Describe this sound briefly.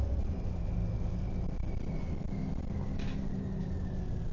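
Interior of an Orion VII city bus under way: a steady low drivetrain rumble.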